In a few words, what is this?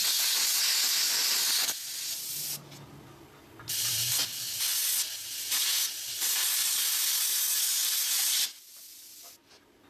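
plasma cutter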